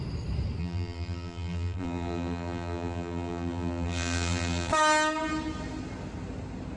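Low running noise of a KRL commuter electric train moving off. Then a brief hiss and one loud horn blast from an approaching KRL Commuter Line electric train about five seconds in, fading away over about a second.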